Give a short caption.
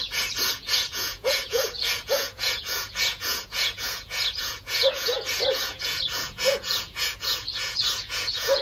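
Breath of fire: rapid, evenly paced, forceful breathing through the nose, pumped from the abdomen, faint and steady. Birds chirp in the background.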